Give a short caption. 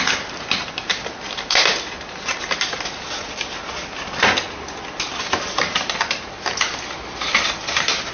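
Stiff card of a die-cut gift box being flexed and handled as the leftover die-cut scraps are pushed out of it: irregular sharp clicks and crackles, with a few louder snaps.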